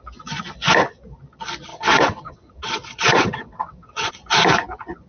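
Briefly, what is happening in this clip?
Chef's knife chopping onion on a wooden cutting board.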